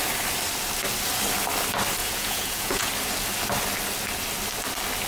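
Pot of red beans boiling in seasoned liquid while a spoon stirs it: a faint, steady bubbling hiss with a handful of scattered sharp clicks.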